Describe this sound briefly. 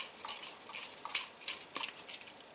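Silicone spatula scraping and tapping the inside of a plastic measuring cup while buttermilk is emptied into a stainless steel mixing bowl.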